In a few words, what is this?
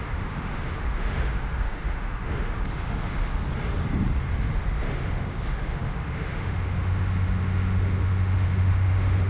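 car engine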